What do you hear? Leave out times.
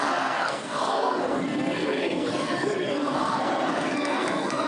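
Crowd of spectators cheering and shouting, many voices overlapping.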